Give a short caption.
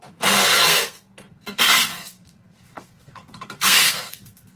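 Front bumper cover of a Lexus GX470 being worked loose and pulled off: about a dozen short scrapes and knocks of plastic at irregular intervals.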